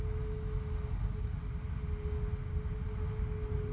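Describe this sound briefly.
Dark ambient drone from a film score: a deep rumbling noise under one steady held note.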